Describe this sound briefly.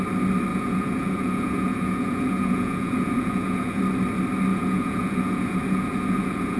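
Cessna 208B Caravan's Pratt & Whitney PT6A turboprop and propeller heard from inside the cockpit in flight: a steady low drone with a higher whine above it, unchanging throughout.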